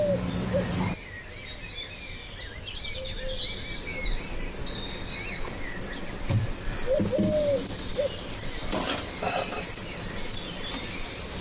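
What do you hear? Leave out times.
A recorded dawn chorus of songbirds chirping, with scattered sharp clicks throughout.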